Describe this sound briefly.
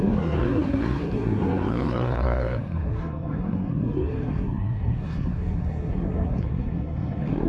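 Dirt bike engine being ridden hard around a motocross track, its pitch repeatedly rising and falling as the throttle opens and shuts through the turns and jumps, over a steady rumble of wind and chassis noise.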